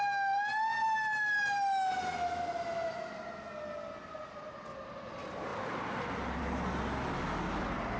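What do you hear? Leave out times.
Fire truck siren wailing in long falling sweeps.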